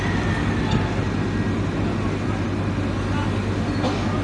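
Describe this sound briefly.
Steady low drone of a passenger ferry's diesel engines.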